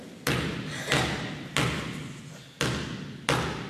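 A basketball bouncing hard on a gym floor five times, each bounce a sharp thud followed by a hall echo, roughly two-thirds of a second apart with a slightly longer pause near the middle.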